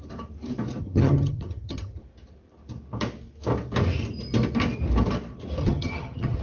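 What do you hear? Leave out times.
Irregular knocking, scraping and rattling.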